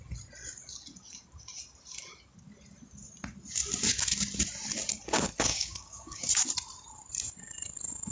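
Pepper plant leaves and stems rustling and crackling against the phone as it is pushed through the foliage, with sharp clicks from about three and a half seconds in. Near the end a steady high-pitched insect trill, like a cricket, grows louder.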